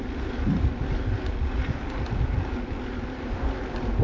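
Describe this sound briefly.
A small motor running with a steady whine, under heavy low wind rumble and buffeting on the microphone.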